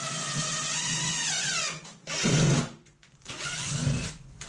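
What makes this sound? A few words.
cordless drill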